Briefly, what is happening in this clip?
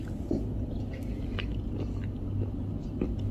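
A person chewing almonds: faint, irregular crunches.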